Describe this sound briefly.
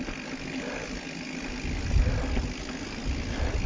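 Mountain bike rolling along a dirt singletrack: tyre noise and small rattles, with wind rumbling on the microphone.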